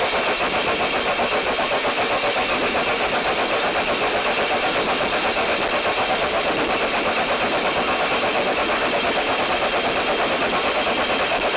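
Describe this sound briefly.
Small blue tank steam locomotive Bluebell working along the line.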